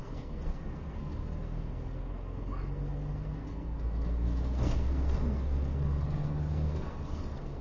in the bus from Horni Pocernice to Cerny Most
bus ride in almost empty bus